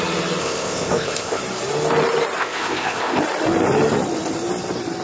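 Boat engine running under way, with water rushing past the hull.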